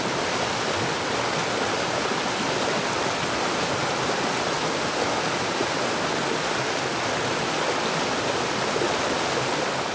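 Waterfall: a steady rush of falling water that fades in at the start and cuts off abruptly near the end.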